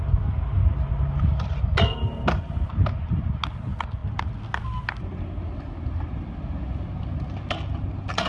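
Stunt scooter wheels rolling on skatepark concrete with a steady low rumble, broken by a series of sharp clacks as the scooter hits the ground, the loudest two about one and a half seconds in.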